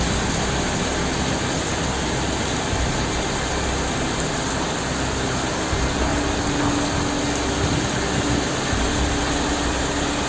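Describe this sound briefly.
Steady rushing noise of fast-flowing floodwater.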